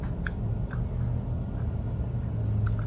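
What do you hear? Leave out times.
Soldering iron melting solder along the copper-foiled seams of a stained-glass piece, with faint scattered crackles and ticks. A low steady rumble runs underneath.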